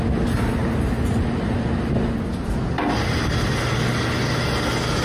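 Belt-driven sawmill machinery running: a V-belt pulley and gearbox turning, with a steady low hum. A sharp click comes about three seconds in, after which a higher whirring hiss joins the hum.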